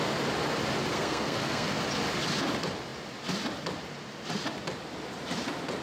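Corrugated pizza-box production machine running, three-colour printing and cutting, with a loud steady hiss of machinery. The hiss swells about two seconds in, then drops a little, and irregular sharp clicks and clacks come through it.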